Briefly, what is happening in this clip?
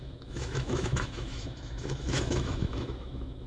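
Hands rummaging inside a cardboard box, packaged items rustling and scraping against the cardboard in irregular short strokes.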